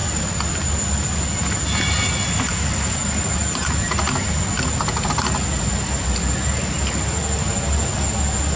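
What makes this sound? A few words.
insect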